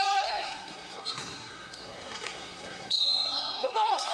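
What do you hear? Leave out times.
Basketball game sounds echoing in a sports hall: the ball bouncing on the court and players' voices.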